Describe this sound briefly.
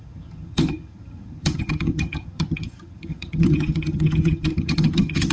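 Typing on a computer keyboard: irregular runs of key clicks with short pauses between them.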